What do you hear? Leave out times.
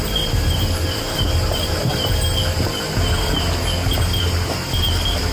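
Night insects chirping steadily.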